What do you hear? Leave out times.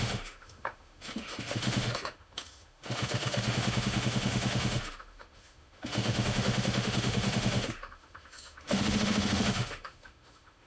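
Industrial sewing machine stitching through a fabric-covered webbing strap in short stop-start runs, about eight in all.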